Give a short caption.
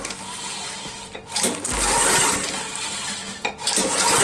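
Honda push mower's small OHV engine being pull-started, cranked over several times on the recoil starter without firing. The engine has no spark.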